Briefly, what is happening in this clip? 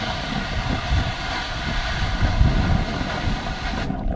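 Marina pump-out hose sucking from a boat's waste holding tank.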